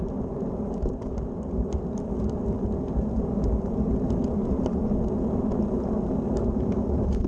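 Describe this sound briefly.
Steady low wind rumble on the microphone and tyre noise from a road bike rolling along a path.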